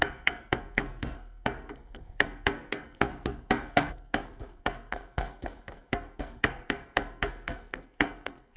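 Wooden pestle pounding garlic in a white mortar, rapid even strikes at about four a second with a brief pause about two seconds in, crushing the garlic to a paste.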